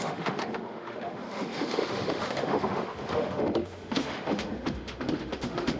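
Wind on the microphone, with irregular clicks and knocks from a conventional fishing reel being handled and cranked. A steady low hum comes in about one and a half seconds in.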